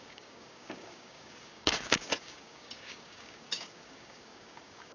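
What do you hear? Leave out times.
Clicks and light knocks against a metal brewing pot of boiling wort, over a faint steady hiss.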